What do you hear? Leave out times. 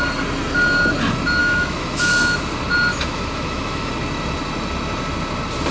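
Kirovets K-525 tractor's reversing alarm beeping in a steady repeated pattern over its diesel engine running.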